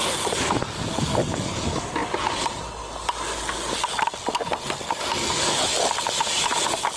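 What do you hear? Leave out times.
BMX bikes riding in a concrete skatepark: tyres rolling and scraping on concrete, with scattered clicks and knocks.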